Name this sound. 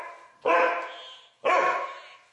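dog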